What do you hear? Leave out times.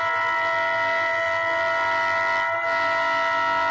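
A low rumble.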